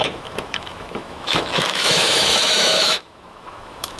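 Milwaukee cordless power driver with a socket spinning a 10 mm fender bolt, running steadily for about a second and stopping suddenly. Before it come a few sharp clicks and clatter of metal and plastic parts.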